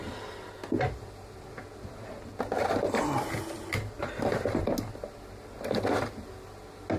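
Hands handling the Saturn MC9185 multicooker's plastic housing, wiring and control board during disassembly: scattered plastic clicks and knocks with rustling between them.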